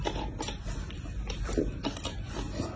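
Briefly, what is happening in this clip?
Close-up eating sounds: a burger chewed with wet mouth clicks and lip smacks.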